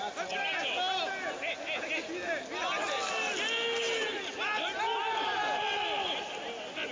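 Several men shouting and calling over one another in Spanish, the on-field calls of rugby players around a ruck.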